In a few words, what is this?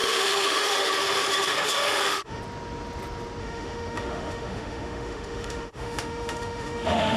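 reciprocating saw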